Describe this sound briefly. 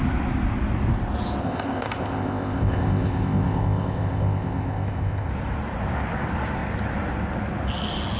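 Steady low rumble of road traffic, with a few light clicks and taps.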